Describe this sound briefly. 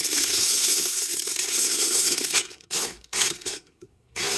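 Pea gravel pouring out of a plastic colander into a glass terrarium.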